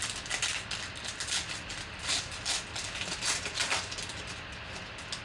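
Foil trading-card pack wrapper being torn open and crinkled by hand: a run of irregular crackles that dies down about four seconds in.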